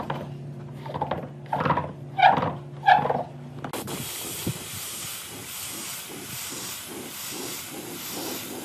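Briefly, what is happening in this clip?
A few knocks over a steady low hum, as the round tabletop is fitted onto the pedestal.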